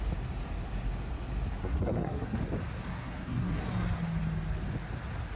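Road and wind noise from a car driving on a highway, a steady low rumble with a louder gust about one and a half seconds in and a faint low hum partway through.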